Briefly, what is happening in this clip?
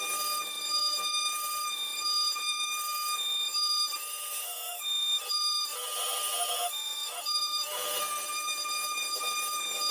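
CNC router spindle at 18,000 rpm driving a single-flute carbide endmill through aluminium plate: a steady, high-pitched, many-toned whine of the cut.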